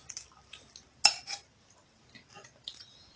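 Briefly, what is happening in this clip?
Metal spoon clinking and scraping against a ceramic plate as food is scooped up: a handful of short, sharp clinks.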